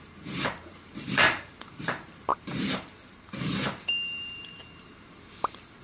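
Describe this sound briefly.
Irregular knocks of kitchen work.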